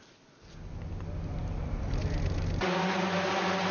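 Rotors of a drone-powered flying dress, heard from a played-back web video. Out of near silence a low rumble builds, then settles about three seconds in into a steady, many-pitched motor hum.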